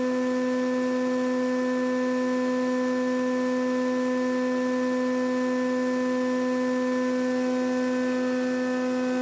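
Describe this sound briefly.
Powermatic 15-inch thickness planer running with a steady whine.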